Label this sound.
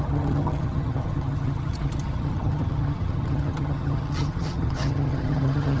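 fart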